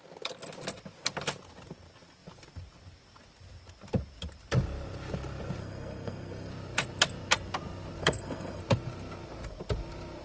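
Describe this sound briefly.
Sharp clicks and knocks from the car's cabin as the driver settles in, with keys jangling.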